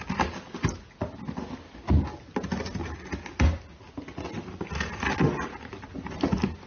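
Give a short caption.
Kittens clawing, chewing and knocking about a cardboard box: irregular scratching, tapping and thumps on the cardboard, some louder than others.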